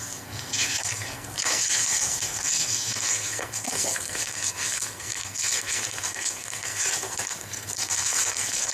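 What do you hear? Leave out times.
Paper recipe cards and envelopes being handled and shuffled by hand: irregular rustling and crinkling in short bursts.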